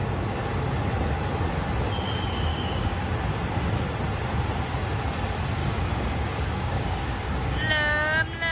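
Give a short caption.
Passenger train running slowly, heard from an open coach window: a steady rolling rumble of wheels on rail with high wheel squeals coming and going.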